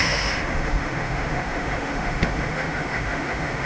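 Steady background hiss with a faint click about two and a half seconds in.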